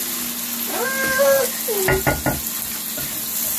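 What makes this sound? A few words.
stirring spoon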